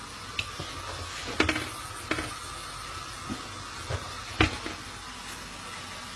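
A few faint, scattered clicks and knocks, about five, as a toddler's hands and fork handle a plate of spaghetti, over a faint steady hum.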